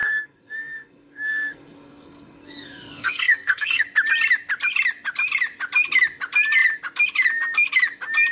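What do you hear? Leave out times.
Grey francolin calling.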